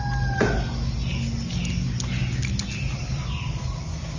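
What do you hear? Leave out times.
Animal calls.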